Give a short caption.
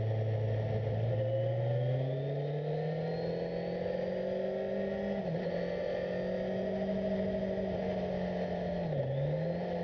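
Kawasaki Z1000SX inline-four engine heard on board while riding.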